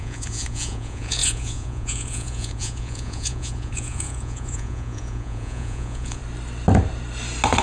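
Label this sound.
mallet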